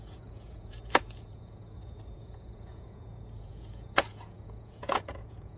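Knife chopping vegetables: a few sharp separate strikes, the loudest about a second in, another about four seconds in and a quick pair near the end.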